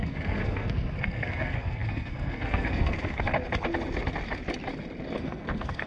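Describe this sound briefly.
Mountain bike riding fast down a dirt and gravel trail: steady wind rush on the camera microphone over the noise of tyres on loose stones and the bike's rattle.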